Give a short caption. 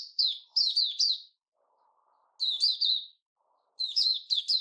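A caged white-eye chirping and singing in short bursts of rapid, high notes.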